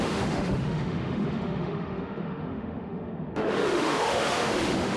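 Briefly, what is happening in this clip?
Loud jet noise of an F-15E fighter passing low overhead and climbing away, the sound sweeping down in pitch as it goes.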